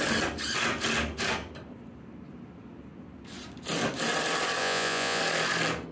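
Cordless driver spinning a pocket-hole screw into a 2x4 frame joint. There is a run of about a second and a half, then a short burst, and after a pause a steady run of about two seconds as the screw is driven home.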